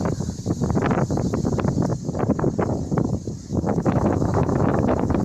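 Strong wind buffeting the microphone in uneven gusts, a loud low rumble over the rustle of tall grass.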